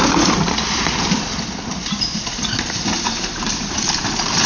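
Hoofbeats of a pair of carriage horses and the carriage's wheels on a dirt track. Close at the start, fainter in the middle as the carriage moves off, and louder again near the end as it comes back round.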